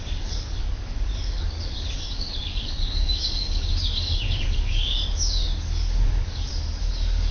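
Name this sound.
birds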